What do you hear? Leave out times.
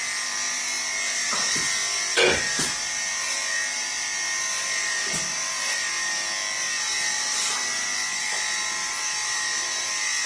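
Electric pet grooming clippers running with a steady buzz, shaving a bichon frise's coat.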